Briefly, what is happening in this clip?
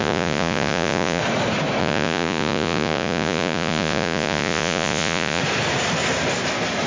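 Covered hopper cars of a freight grain train rolling past close by: a steady rumble and clatter of steel wheels on the rails.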